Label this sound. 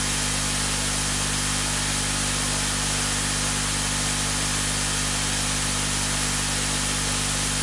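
background hiss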